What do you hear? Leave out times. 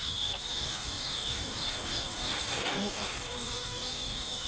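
Forest insects droning steadily on one high note.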